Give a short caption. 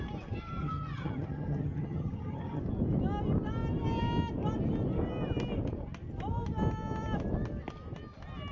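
High-pitched young voices calling and cheering at a youth softball game, with several long drawn-out calls, over a steady low wind rumble on the microphone.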